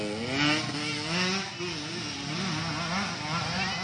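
Trail motorcycle engine revving under load as the bike climbs a steep dirt slope. Its pitch drops over the first second, then wavers up and down.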